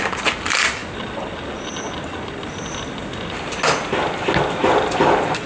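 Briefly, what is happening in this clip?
Fresh green maize husks being torn and stripped from the cobs by hand.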